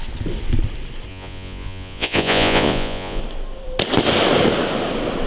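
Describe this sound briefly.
Argento Carolus consumer fireworks battery.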